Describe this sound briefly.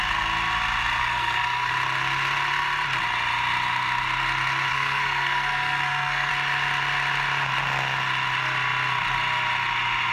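Motorcycle riding at road speed: a steady engine note with wind and tyre noise, picked up by a camera mounted low beside the front wheel.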